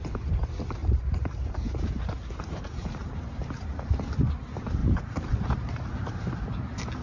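Footsteps on pavement with the knocks and rubbing of a handheld phone as its holder walks: irregular soft thumps and small clicks.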